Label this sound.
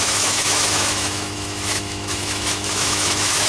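handling noise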